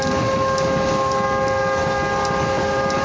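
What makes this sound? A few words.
train horn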